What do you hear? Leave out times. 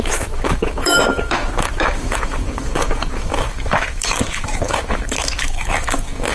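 Close-miked chewing of fried rice-flour cake and pickled carrot: wet, crunchy mouth sounds made of many small clicks and crackles.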